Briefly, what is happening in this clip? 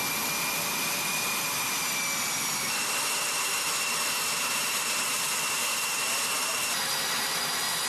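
Jet engines of carrier-based F/A-18 Super Hornets running on the flight deck. The noise is steady with a high turbine whine that shifts slightly in pitch, and the level jumps at several cuts.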